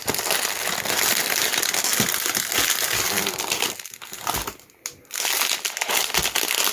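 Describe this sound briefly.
Crinkly plastic wrappers of individually wrapped pizza-shaped gummy candies rustling and crackling as hands rummage through them and pull them from a cardboard box.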